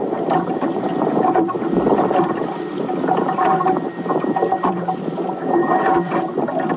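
Water sloshing and slapping against a small boat's hull, with a faint steady hum underneath that fades in and out.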